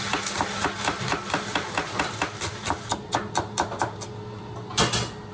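Rapid, evenly spaced knocks, about four a second, over a steady low hum; everything cuts off abruptly near the end.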